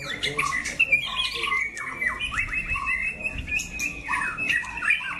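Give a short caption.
Several caged white-rumped shamas and other songbirds singing and calling at once, a steady stream of quick overlapping whistled notes with one long held note running under them.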